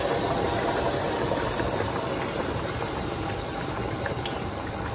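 Caramel and soy sauce poured from a saucepan into a hot frying pan of chicken, the sauce bubbling faintly and steadily as it starts to simmer.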